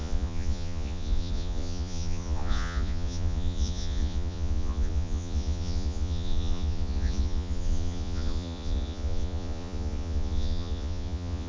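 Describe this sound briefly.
Spinning reel cranked in short spurts during a lure retrieve, its gears whirring briefly again and again. Underneath, water laps against a small boat's hull with a steady low rumble.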